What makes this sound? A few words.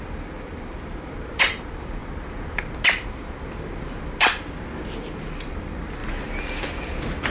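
knock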